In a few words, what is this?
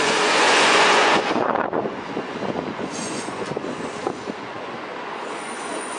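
train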